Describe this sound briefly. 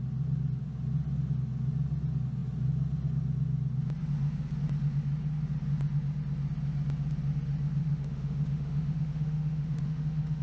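Freshly rebuilt twin-turbo V8 in a 1998 Saleen Mustang running at a steady speed on its first run after the rebuild.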